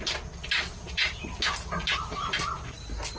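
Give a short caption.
A calf suckling at a cow's udder.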